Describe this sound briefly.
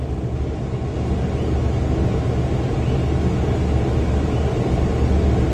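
A steady low rumble.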